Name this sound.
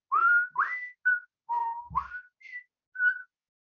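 whistling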